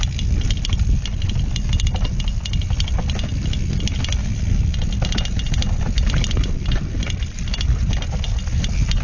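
Mountain bike riding down a dirt singletrack: tyres on dirt and dry leaves, the bike rattling and clicking over bumps, over a steady low rumble from the moving camera.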